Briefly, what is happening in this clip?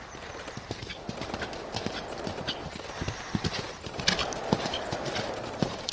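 Horse's hoofbeats on a sand arena surface: an uneven run of dull thuds.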